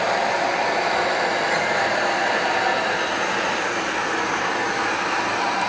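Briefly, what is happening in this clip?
Model train running along the track: a steady whirring of the locomotive's motor and the rolling of its freight cars' wheels on the rails.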